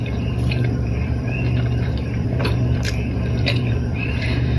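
A person quietly chewing a bite of steamed dumpling with the mouth closed, with a few faint small clicks, over a steady low hum.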